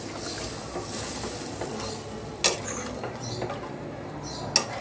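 Metal spatula stirring and scraping through a watery mustard egg curry in a metal pan, knocking sharply against the pan twice, over a steady hiss from the pan.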